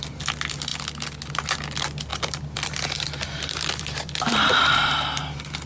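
Plastic packaging being handled and opened: a run of small crinkles and crackles, with a louder, longer rustle about four and a half seconds in.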